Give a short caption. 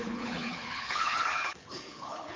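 Loud shouting and calling from basketball players and onlookers, with a few thuds of a basketball bouncing on the court.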